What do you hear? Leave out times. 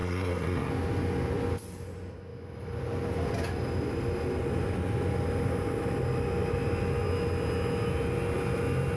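Drilling rig floor machinery running while casing is run.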